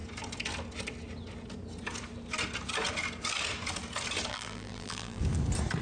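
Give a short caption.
Wire being twisted and worked with pliers around a moose skull mount: irregular small clicks, ticks and scrapes of metal on metal and bone.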